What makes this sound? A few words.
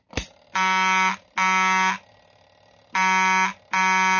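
fire alarm horn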